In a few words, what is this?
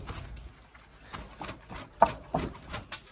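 hand fan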